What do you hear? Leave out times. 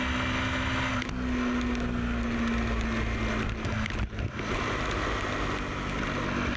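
Motorcycle engine running steadily at cruising speed under a constant rush of wind and road noise.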